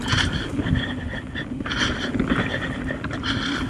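Mountain bike rolling down a dirt singletrack: tyres crunching over dirt and the bike rattling, with the rider breathing hard in uneven patches.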